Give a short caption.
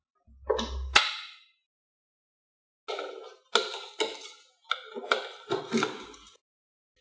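Hard plastic clicks, taps and knocks of a Super 8 projector's reel arms and plastic film reels being handled and pushed onto their spindles. They come in several short clusters separated by silence.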